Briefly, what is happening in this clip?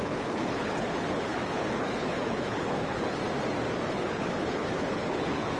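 Steady rush of a whitewater river in a gorge, an even, unbroken roar of water.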